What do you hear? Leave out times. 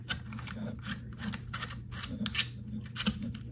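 Light clicks and taps of hard plastic and metal as a smartphone holder is handled and fitted onto the mounting plate of a Zhiyun Crane M3 gimbal, scattered irregularly over a faint steady hum.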